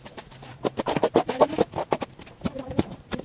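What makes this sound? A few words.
wheelbarrow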